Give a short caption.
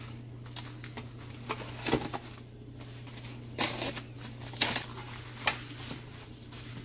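Plastic cling film crinkling as it is stretched over a bowl of dough and pressed down around the rim, in short scattered rustles over a steady low hum.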